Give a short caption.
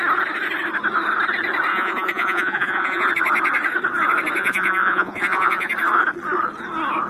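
A pond chorus of many frogs croaking at once, their calls overlapping into a dense, continuous chorus.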